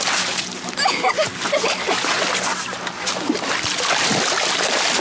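Splashing and sloshing of people in lake water, with a few brief faint voices about a second in.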